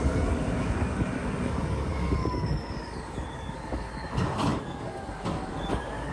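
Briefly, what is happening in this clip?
Caterpillar 992C wheel loader running under load while it works its raised bucket over a dump truck.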